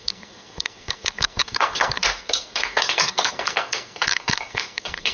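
Rapid, irregular scratchy clicks and rubbing of hands handling the iPod that is recording.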